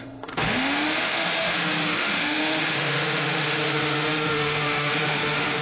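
A Ninja countertop blender starts on its Single Serve program about half a second in and spins up within a fraction of a second. It then runs steadily, pureeing thick chicken congee in the single-serve cup.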